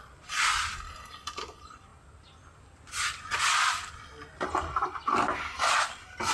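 Hands scooping and pressing potting soil into a plastic pot: several short rustling scrapes, each about half a second, with pauses between them.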